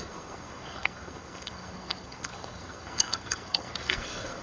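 Several people eating halved white-fleshed dragon fruit: soft biting and chewing with scattered small mouth clicks, a little cluster of them about three seconds in.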